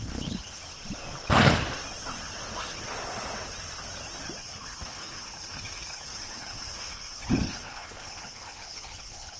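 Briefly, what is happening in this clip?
Common hippos (Hippopotamus amphibius) of a pod calling now and then: a handful of short grunts and honks.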